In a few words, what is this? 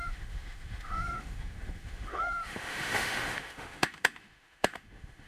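goose, shotgun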